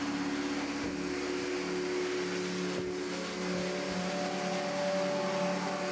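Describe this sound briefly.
Pet grooming blower (high-velocity dog dryer) running steadily through its hose, blowing air into a thick coat: a steady motor hum with several tones over an even rush of air.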